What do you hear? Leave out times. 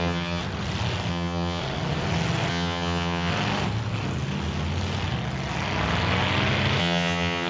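Many full-size demolition-derby cars' engines running and revving together, with a few sharp crashes of cars ramming each other.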